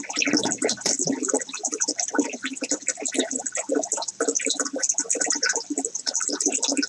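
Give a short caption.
Water splashing and gurgling as a pump-fed DIY tote filter pours its return flow into the tank.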